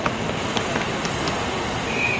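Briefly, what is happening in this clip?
Steam railway station sounds.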